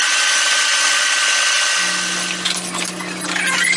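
Small electric forge blower running with a steady whine and rush of air, winding down and stopping about two and a half seconds in. Light metal clinks and scrapes of tongs and hot blade follow.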